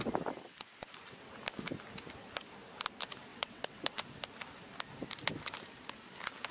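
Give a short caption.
Flint arrowhead being pressure-flaked with a hand-held pointed flaker against a leather pad: a long, irregular run of sharp little clicks as small flakes snap off the edge, some coming in quick bursts of several.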